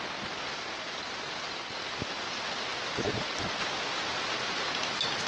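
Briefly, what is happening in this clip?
A steady hiss throughout, with a few sharp metallic clicks as hands work a bicycle chain and rear derailleur.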